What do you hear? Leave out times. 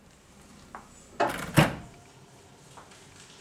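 Handling clicks and knocks from a bedside drawer being rummaged and a handgun being taken out.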